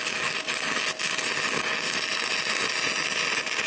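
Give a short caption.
Stick-welding arc running steadily as an electrode is burned along a steel hitch bar, with a few brief dips.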